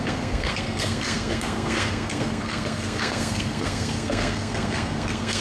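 Close-miked eating sounds: chewing and lip smacks making irregular small clicks, over a steady low hum.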